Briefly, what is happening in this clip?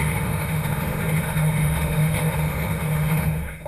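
Mercury 2.5 EFI V6 two-stroke outboard engine running at low speed, a steady low rumble with water splashing around the hull.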